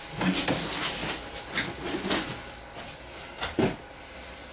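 Handling noises as a cardboard box is picked up and moved: scattered scuffs and rustles, then one sharp knock a little past three seconds in as the box is set down on the inflated vinyl float.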